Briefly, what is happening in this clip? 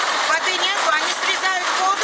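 Steady rush of sewage water pouring out of an opened manhole onto the street, with voices over it.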